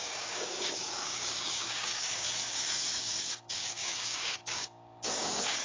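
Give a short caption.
Compressed-air blow gun on an air-compressor hose, hissing loudly as it blows rust and dust off a wire-wheeled truck frame.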